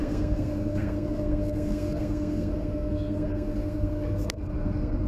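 BVG H97 U-Bahn train running at a steady pace, heard from inside the car: a continuous low rumble with a steady hum over it, and one sharp click about four and a half seconds in.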